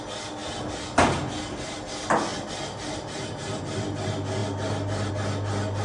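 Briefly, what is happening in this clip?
Vertical CNC alloy-wheel repair lathe cutting an aluminium alloy wheel at a raised feed rate.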